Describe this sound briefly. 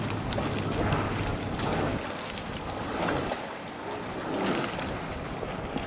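Personal watercraft engine running slowly with a steady low hum, with wind buffeting the microphone.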